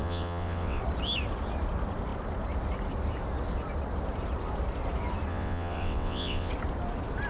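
Birds calling in short, scattered chirps and calls over a steady low rumble.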